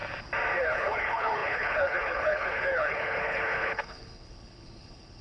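Railroad radio voice traffic through a scanner, thin and tinny: one transmission ends just after the start, and another cuts in abruptly about half a second later and runs until about three and a half seconds in, where it stops with a click. Low hiss follows.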